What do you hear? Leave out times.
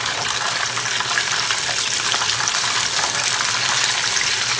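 Chicken wings deep-frying in hot oil in a pan, a steady sizzle with continuous small crackles.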